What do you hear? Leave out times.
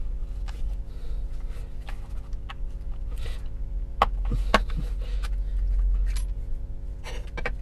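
Scattered small clicks and clinks of hand work on a Hitachi cordless drill's 12 V battery pack and its cells.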